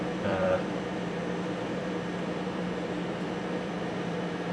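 Steady room background: a constant low hum under an even hiss. A brief vocal murmur comes about half a second in.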